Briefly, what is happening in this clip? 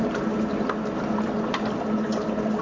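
Rice cake (garaetteok) extruding machine running with a steady hum.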